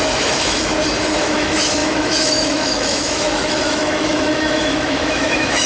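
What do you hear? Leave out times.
Empty autorack freight cars rolling past, a steady loud rumble with a constant low drone.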